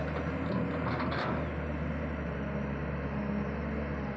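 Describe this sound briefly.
Diesel engine and hydraulics of a JCB JS 215 tracked excavator working steadily while loading a tipper truck. Sharp clunks come as earth and clods drop into the truck's steel body.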